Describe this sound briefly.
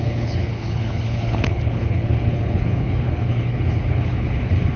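Car engine and road rumble heard from inside the cabin as the car drives slowly, a steady low hum.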